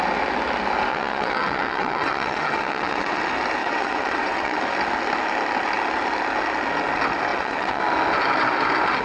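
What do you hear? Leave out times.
LEGO monorail drive motor and gearing running steadily as the tram travels along the monorail track, heard very close from a camera mounted on the front of the tram, with slight rises and falls in the running noise.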